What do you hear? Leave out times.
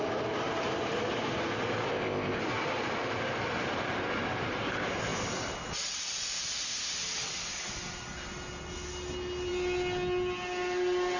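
Hankyu 8300 series (early batch) Toyo Denki GTO-VVVF inverter sounding as the train pulls away. A steady low hum gives way to a stack of whining tones that climb in pitch in stages as the train accelerates, under rail running noise.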